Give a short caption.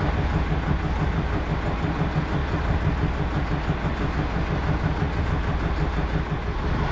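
Fishing boat's engine idling, a steady low drone with an even pulsing beat.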